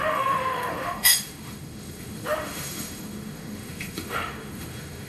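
A dog's drawn-out, wavering call for the first second or so, then shorter calls twice more. About a second in, a steel serving spoon gives one sharp clink against a dish; this is the loudest sound.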